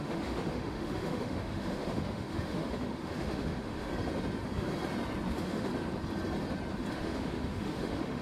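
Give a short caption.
Empty coal cars of a long freight train rolling past at about 60 mph: a steady rumble of steel wheels on the rails.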